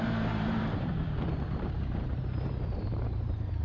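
Can-Am Commander XT 1000R side-by-side's Rotax V-twin engine running under way at fairly steady revs, loud and continuous.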